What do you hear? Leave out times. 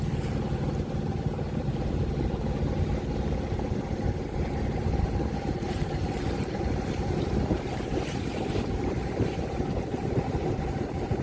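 An Ohlson 8:8 sailing yacht's inboard engine running steadily under way, a constant drone with water and wind noise over it.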